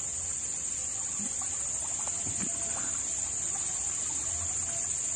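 Steady high-pitched chorus of insects droning without a break.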